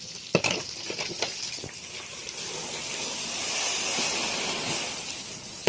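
Garden hose spraying water onto the fish-cleaning table, rinsing fish guts off; the hiss swells in the middle and fades. A sharp knock comes about half a second in and a louder one about five and a half seconds in.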